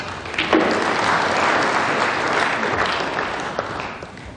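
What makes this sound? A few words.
audience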